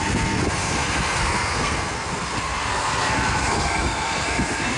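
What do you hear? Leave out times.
Airliner engine noise from the airfield: a continuous rushing rumble.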